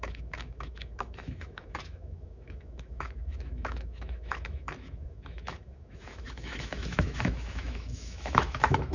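Paper stickers being peeled from a sticker sheet and pressed onto planner pages: quiet, quick light clicks and taps, turning into paper rustling with clicks from about six and a half seconds in.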